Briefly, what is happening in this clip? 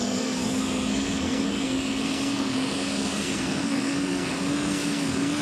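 Light super stock pulling tractor's turbocharged engine at full power pulling the sled.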